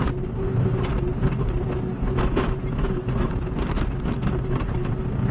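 Hydraulic excavator's diesel engine running steadily under digging load, with a steady whine above its hum, as the bucket cuts into wet soil with frequent small knocks and scrapes.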